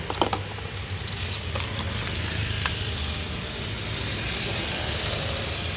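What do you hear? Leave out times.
Steady low rumble of street traffic.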